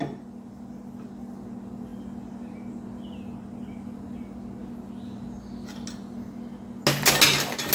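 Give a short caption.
Metal clinks and clanks of a 1/4-inch stainless steel rod and hand tools against a bench vise while the rod is clamped and bent.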